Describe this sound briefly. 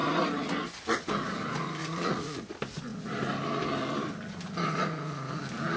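A litter of five-week-old bandog puppies whining and yelping together in a constant, overlapping chorus.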